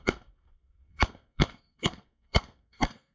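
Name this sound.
pistol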